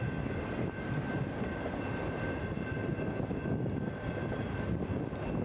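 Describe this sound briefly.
Freight train of autorack cars rolling past at speed: a steady rolling noise of steel wheels on the rails, with a thin high whine held throughout.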